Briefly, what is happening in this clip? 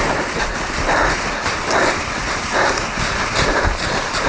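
Mountain bike tyres crunching and sliding through soft, rutted snow, with wind buffeting the helmet camera's microphone.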